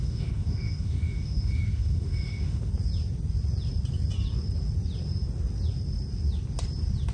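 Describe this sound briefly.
Woodland ambience.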